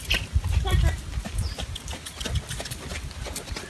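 Hoofbeats of a horse cantering on sand arena footing, heard as a run of soft low thuds.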